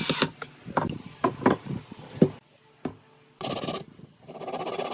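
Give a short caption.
Cordless drill driving screws into small metal hinges in repeated short bursts, several of them a rapid clattering run.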